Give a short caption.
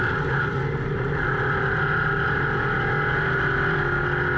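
Ford Crown Victoria V8 engine running hard under race load, heard from inside the race car's cabin.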